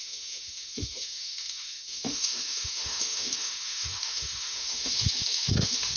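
Oiled stuffed cauliflower paratha sizzling on a flat tawa, with soft low knocks as it is pressed and turned by hand on the pan, the loudest about five and a half seconds in.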